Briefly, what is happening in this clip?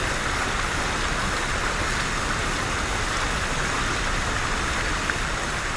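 Shallow river rushing over rocks and small rapids: a steady, even water rush.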